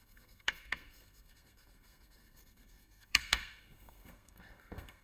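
Chalk writing on a blackboard: faint scratchy strokes broken by sharp taps of the chalk, the loudest a quick pair about three seconds in.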